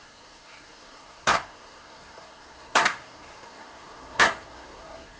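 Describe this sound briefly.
Billhook chopping into a pine plank and log block to test its newly sharpened edge.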